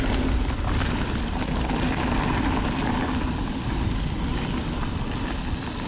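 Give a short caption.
Mountain bike rolling fast down a dirt trail: steady tyre noise with constant rattling and clattering of the bike over bumps, and a low rumble from wind on the microphone.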